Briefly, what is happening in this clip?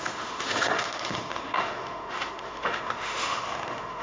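Pages of a paperback picture book being turned and handled: paper rustling, with a few sharp crackles.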